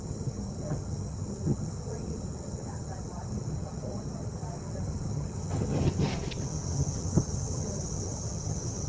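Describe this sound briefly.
Crickets and other night insects chirping: a high, evenly pulsing trill over a steady high buzz.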